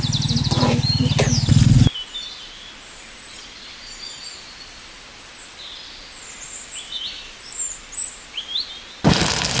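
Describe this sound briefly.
Birds chirping over a quiet outdoor background.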